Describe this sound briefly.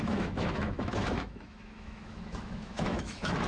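Dennis Eagle Elite 6 bin lorry's diesel engine idling steadily.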